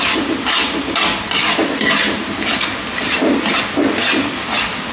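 A spatula scraping and stirring a thick spice paste sautéing in a wok, repeated strokes over a steady frying sizzle, with a short pause a little past the middle. A short ringing clink of the utensil on the pan near the end.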